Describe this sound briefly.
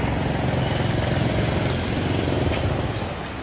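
Steady low rumble of wind on the microphone over outdoor beach ambience, with no distinct event.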